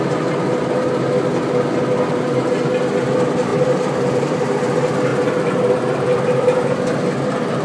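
Cattle feed pellet production line machinery running steadily: a continuous mechanical hum carrying one steady mid-pitched tone, with faint scattered clicks.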